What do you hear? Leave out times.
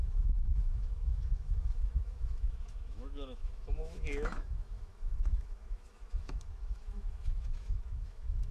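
Honeybees buzzing around the hive, with wind rumbling on the microphone.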